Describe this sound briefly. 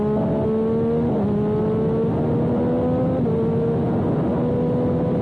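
Motorcycle engine heard from on board during a track lap, over wind rush. Its pitch climbs under acceleration with a couple of small jumps.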